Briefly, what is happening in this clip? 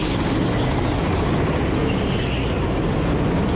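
A Sodi rental kart's engine running hard while lapping, heard from on board the kart: steady and loud.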